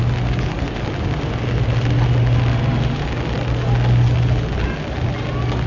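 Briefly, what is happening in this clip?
A low, steady rumble over outdoor alley ambience.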